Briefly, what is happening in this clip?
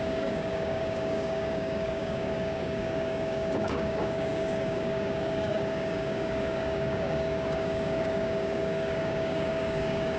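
Steady machine noise of airport ground equipment around a parked airliner at the gate: two steady whining tones over an even rushing hum.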